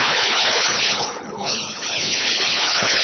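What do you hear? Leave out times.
Water running steadily from a tap into a bathtub.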